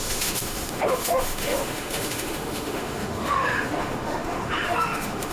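Border collie barking: three short, high yips about half a second in, with more calls later on.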